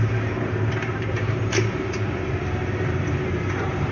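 A finned aluminium valve cover being fitted by hand onto an air-cooled VW engine's cylinder head: a sharp metal click about two seconds in, with a few lighter ticks around it. A steady low hum runs underneath.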